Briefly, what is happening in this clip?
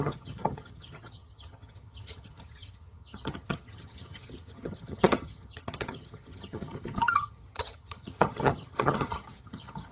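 Plastic front wheel arch liner of an Audi A3 being worked loose and pulled out of the wheel arch by gloved hands: irregular knocks, scrapes and rustling of flexing plastic.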